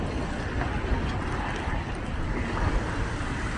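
Traffic noise heard while riding along a city street, with wind rumbling and buffeting on the microphone.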